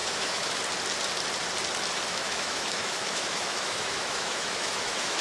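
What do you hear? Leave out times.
Steady rain falling, an even, unbroken hiss of drops with no thunder.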